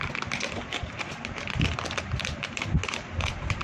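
Close handling noises: a rapid, irregular run of small clicks and plastic crinkling as a 64 GB memory card is handled to be put into an action camera.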